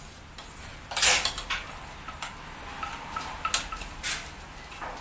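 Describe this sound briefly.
A silicone whisk scraping and tapping against a stainless steel pot while thick pudding is emptied out of it into a glass dish: scattered light clinks and scrapes.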